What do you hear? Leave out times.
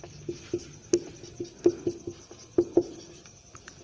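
Marker writing on a whiteboard.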